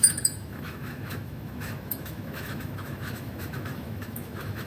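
Handwriting on ruled notebook paper: the writing tip scratching lightly and irregularly across the page as letters are formed, with a couple of small taps right at the start.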